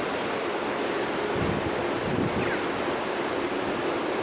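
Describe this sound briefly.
Wind blowing across the microphone in gusts, a steady rushing noise with low buffeting. A faint steady tone runs underneath.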